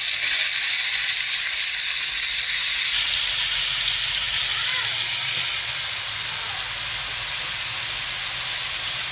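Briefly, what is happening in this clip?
Ground pork frying with onions and garlic in a nonstick pan, sizzling.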